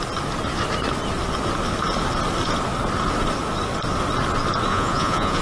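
A bicycle rolling over a rough, patched paved lane: faint tyre noise with small irregular clicks and rattles as it goes over the bumps.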